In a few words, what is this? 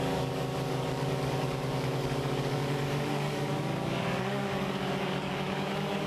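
drone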